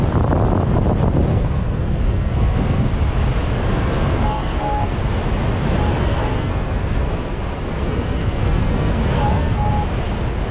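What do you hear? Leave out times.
Strong wind buffeting the microphone, a steady loud rushing and rumbling throughout.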